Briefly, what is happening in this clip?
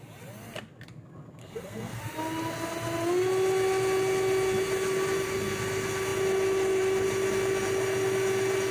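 Cordless drill boring a hole in a small piece.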